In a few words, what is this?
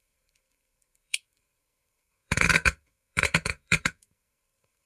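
wire handling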